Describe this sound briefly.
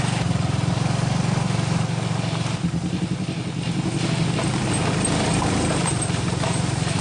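Motorcycle engine running at a steady low speed, a continuous low drone, heard from the rider's seat while riding a rough dirt road.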